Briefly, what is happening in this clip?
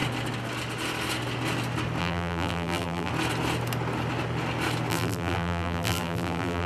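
Edison box fan running, a steady low motor hum with the even rush of air through the grille.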